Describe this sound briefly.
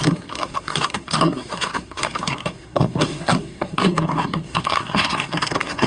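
A hand screwdriver driving the mounting screws of a new duplex outlet into an old-work electrical box.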